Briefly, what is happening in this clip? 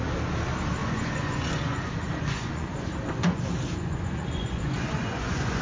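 Steady street and traffic noise, broken by two sharp knocks.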